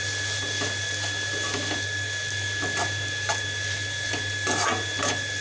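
Scrambled egg and onion being stirred and scraped in a metal kadai, in irregular strokes, the loudest about five seconds in.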